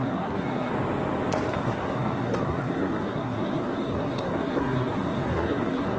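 Steady outdoor background noise with a faint, constant high whine. A short run of faint, evenly repeated chirps comes near the middle, and there is one sharp click about a second in.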